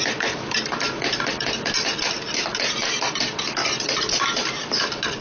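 Wire whisk clinking against a ceramic mixing bowl as egg batter is beaten by hand, in quick, uneven ticks.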